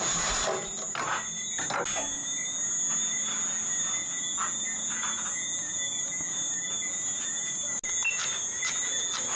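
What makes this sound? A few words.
whine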